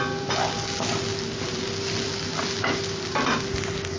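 Sliced onions, garlic cloves and ginger sizzling in hot oil in a non-stick frying pan while being stirred, with a few sharp scraping strokes in the second half.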